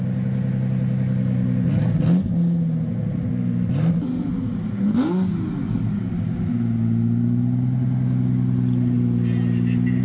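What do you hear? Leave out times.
Lamborghini Diablo VT's V12 engine idling, blipped repeatedly on the throttle so the note rises and falls, sometimes in quick runs of several blips.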